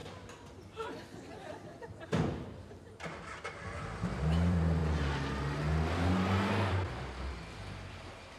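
A knock, then a car engine starting and revving unevenly for a few seconds before settling down.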